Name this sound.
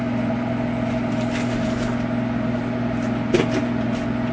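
machine hum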